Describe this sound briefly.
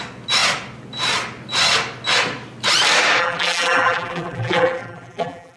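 Corded drill running steadily with a whine as it bores pocket holes through a pocket-hole jig.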